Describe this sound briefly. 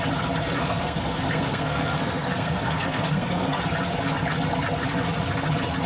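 Water gushing steadily into an overhead water tank as it fills from a pump.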